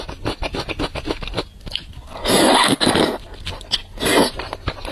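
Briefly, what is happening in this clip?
Close-miked eating sounds: rapid wet chewing and smacking clicks.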